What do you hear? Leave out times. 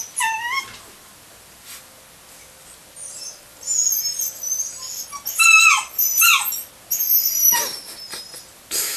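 Two puppies play-fighting, making a run of high-pitched yips and whiny squeals.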